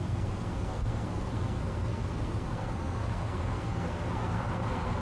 wind gusty through quiet studio full of junk wood rattle metal window frame trees hiss outside
recorded with Sony PCM-D50, Tascam DAP1 DAT with AT835 stereo mic, or Zoom H2
trees, full, outside, quiet, studio, junk, hiss, metal, window, gusty, rattle, wood